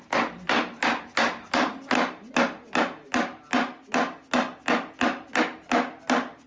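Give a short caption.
Orange plastic mallet tapping a walnut case top down onto its hand-cut through dovetails.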